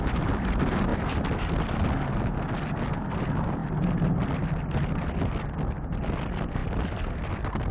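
Rockwell B-1B Lancer's four afterburning turbofan engines at full afterburner during takeoff: a loud, steady, deep noise whose higher part thins slightly toward the end as the bomber climbs away.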